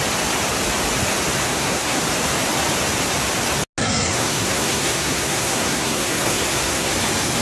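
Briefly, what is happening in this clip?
Waterfall rushing steadily over rocks, a dense even roar of water.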